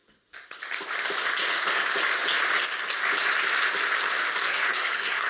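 Audience applauding at the end of a talk, starting about half a second in and quickly building to steady clapping.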